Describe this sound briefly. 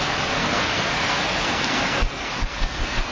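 Heavy downpour of rain, a steady loud hiss.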